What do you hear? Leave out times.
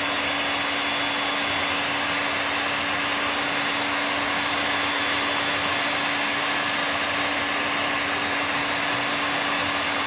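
Electric heat gun blowing hot air onto a heat-shrink sleeve over a metal detector coil connector, shrinking it in place.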